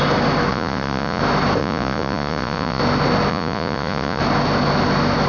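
A steady mechanical drone with a low hum and a thin high whine, coming in suddenly at the start and holding level throughout.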